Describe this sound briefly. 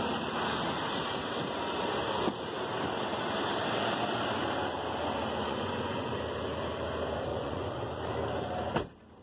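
Freightliner Cascadia semi truck's diesel engine idling with a steady, loud rumble.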